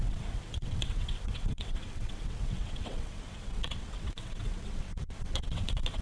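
Computer keyboard typing: irregular key clicks over a constant low background rumble.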